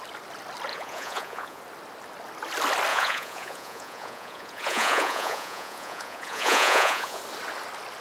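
Rushing water noise that swells and fades about every two seconds, loudest about six and a half seconds in.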